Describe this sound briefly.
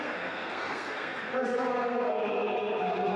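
Spectators' voices calling out in long, drawn-out shouts in a large sports hall.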